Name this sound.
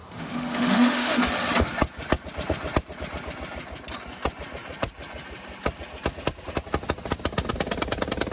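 tractor engine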